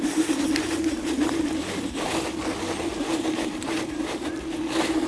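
Electric motor of an FLJ off-road e-scooter holding one steady hum under throttle while the scooter is stuck on a steep sandy slope, with crackling, scraping noise from the wheels in sand and leaves. The motor is short of power for the climb.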